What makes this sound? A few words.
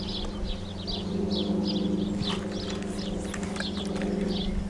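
bird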